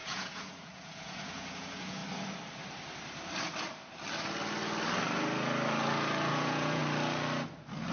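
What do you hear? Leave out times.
Lifted Chevrolet SUV mud truck's engine revving hard under load as it churns through a deep mud hole.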